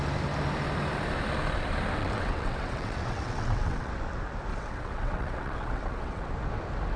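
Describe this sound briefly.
City street traffic: vehicle engines running and passing over a steady low rumble, with engine notes that rise and fall in pitch a couple of times as vehicles move off or go by.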